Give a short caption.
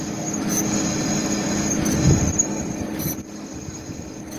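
Twist drill in a milling machine's spindle boring through a metal flange. The machine hums steadily under a high-pitched squeal from the bit cutting the metal, which comes and goes.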